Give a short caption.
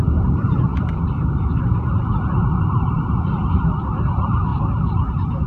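Ambulance siren sounding continuously, its pitch sweeping rapidly up and down, over a steady low rushing noise.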